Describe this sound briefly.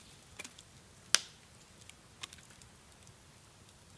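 Wood campfire burning with a low steady rush and scattered sharp pops.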